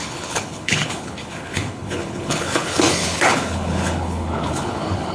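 Tarot cards being slid apart by hand across a tabletop: faint soft scrapes with a handful of light taps and clicks.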